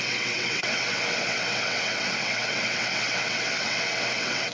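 Fan of an Aoyue 2703A+ hot air gun blowing steadily during the station's automatic cool-down cycle after switch-off, then cutting off with a click near the end once the gun has cooled to a safe temperature.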